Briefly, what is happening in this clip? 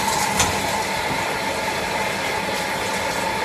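Kitchen tap running into a sink as a fork is rinsed under the stream, a steady rush of water.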